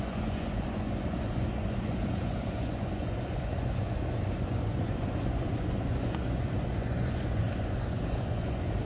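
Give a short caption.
Diesel engine of a loaded river cargo barge droning steadily as it passes, with a constant low hum that the filmer calls resounding across the whole river. A steady high-pitched whine sits above it throughout.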